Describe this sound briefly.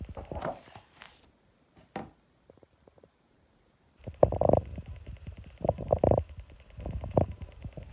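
Handling noise of a hardcover photo book and the phone filming it: irregular low thumps, knocks and rubbing, denser after a short quiet gap, as pages are turned.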